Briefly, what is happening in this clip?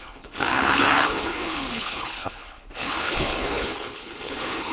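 Corded electric hammer with a chisel bit breaking up floor tile and the screed beneath to reach a leaking water pipe.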